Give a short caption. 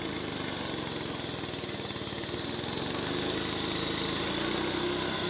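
Diesel-engined concrete floor saw cutting a wet concrete slab: a steady engine drone under load with the diamond blade's grinding hiss.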